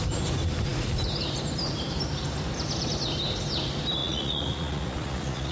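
Birds calling in short high-pitched chirps, starting about half a second in, over a steady low outdoor background rumble.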